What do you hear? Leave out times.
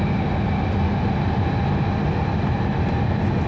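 Cabin noise inside an E5 series Shinkansen running through a tunnel.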